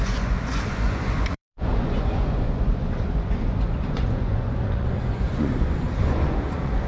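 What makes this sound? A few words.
machinery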